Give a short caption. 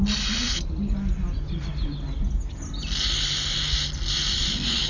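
Aerosol brake cleaner sprayed in about six hissing bursts, mostly short.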